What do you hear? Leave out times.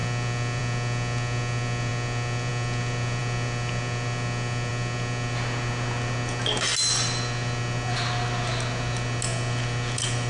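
Steady electrical mains hum.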